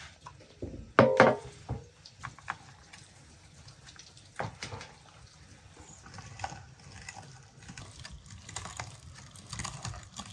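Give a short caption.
Hand-cranked meat grinder mincing raw fish.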